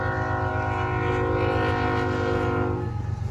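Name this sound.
train horn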